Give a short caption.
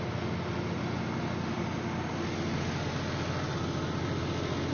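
Diesel engine of a new John Deere 5075E tractor running steadily, heard from the driver's seat, with a steady low engine hum throughout.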